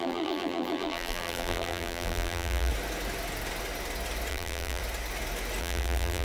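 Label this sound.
car engine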